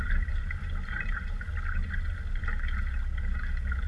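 Wind buffeting the microphone with a steady low rumble, over the hiss and splash of water rushing along a small sailboat's hull under sail.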